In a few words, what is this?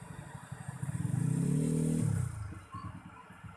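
vehicle engine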